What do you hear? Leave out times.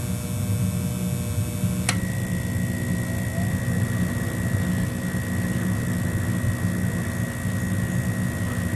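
Steady hum from a 1986 Lennox G14 Pulse furnace waiting to start.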